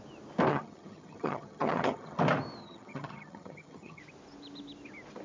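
Knocking and rattling at a wooden front door: about five sharp bangs in the first three seconds, then faint bird chirps.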